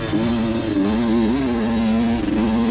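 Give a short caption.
Two-stroke dirt bike engine being ridden hard, its pitch rising and falling again and again as the throttle is opened and rolled off and the gears change.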